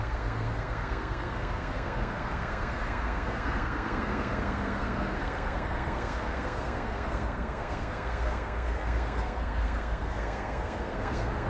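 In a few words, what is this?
road traffic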